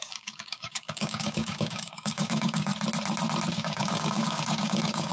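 Coiled spring hand whisk beating thick ground moong dal batter in a plastic bowl, a rapid, steady clicking as it churns. The batter is being whipped until it turns fluffy.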